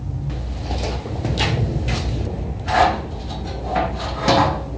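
A ribbed sheet-metal floor panel being handled and set down on wooden sawhorses: a series of short metal scrapes and knocks, the loudest near the end.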